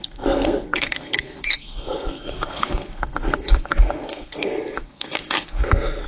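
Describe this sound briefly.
A barefoot rock climber moving on the rock: irregular scrapes, knocks and sharp clicks of hands, feet and gear against the stone, with heavy breathing.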